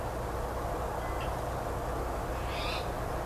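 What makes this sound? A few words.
ambient noise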